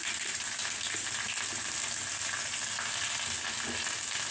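Crushed garlic and mustard seeds sizzling in hot coconut oil in a small tadka pan: a steady frying hiss dotted with fine pops, easing slightly as the pan cools with the gas turned off.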